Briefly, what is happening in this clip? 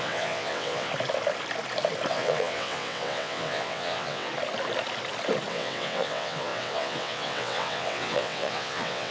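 A stream running.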